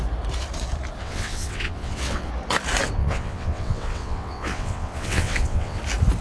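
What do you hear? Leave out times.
Footsteps scuffing and crunching on gritty, gravel-strewn tarmac at a slow, irregular walking pace, over a steady low rumble.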